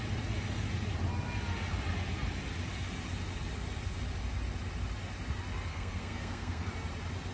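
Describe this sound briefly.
A steady low mechanical rumble, slowly fading, with faint voices of onlookers mixed in.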